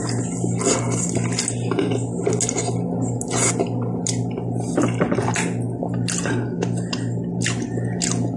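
A person chewing and eating spicy instant noodles close to the microphone: a run of short, irregular mouth clicks and smacks, over a steady low hum.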